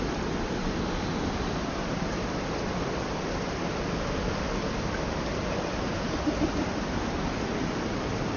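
Steady rushing of fast-flowing river water.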